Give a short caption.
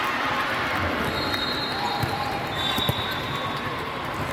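Volleyball play in a large, echoing hall: a volleyball bounced and struck, over the steady babble of players and spectators.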